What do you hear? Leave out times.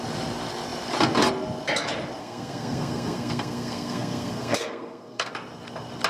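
Steady mechanical hum from the air-conditioning condensing equipment, with repeated sharp metallic knocks, clatters and scrapes as the condenser's sheet-metal service panel is worked loose and lifted off.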